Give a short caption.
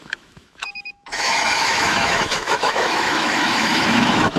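StrikeMaster Lithium 40V battery-powered ice auger drilling a hole through lake ice: a short tone.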